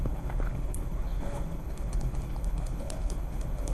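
Paintbrush working wet acrylic paint on a palette: many light, irregular taps and soft scrapes as the colours are mixed.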